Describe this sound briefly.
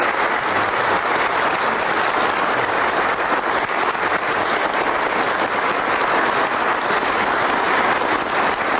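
Crowd applauding steadily, a dense unbroken clapping that holds at an even level throughout.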